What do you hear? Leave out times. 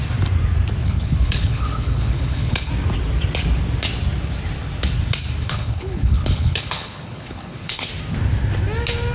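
A Khmer kick-shuttlecock (sey) being kicked back and forth between two players.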